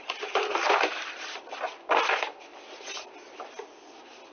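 Paper instruction booklet rustling as its pages are flipped and the booklet is lifted and handled. There is a brief knock about two seconds in.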